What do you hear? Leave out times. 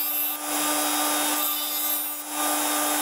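Bench grinder with Razor Sharp Edge paper wheels running with a steady hum while a hunting knife's edge is drawn across the spinning grit wheel.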